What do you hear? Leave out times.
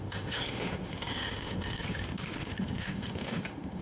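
A knife blade shaving and scraping flakes off a bar of hard, dry soap, which crunches and crackles in quick strokes.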